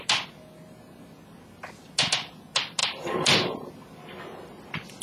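Chalk tapping and scraping on a chalkboard as words are written: short, sharp clicks in irregular clusters.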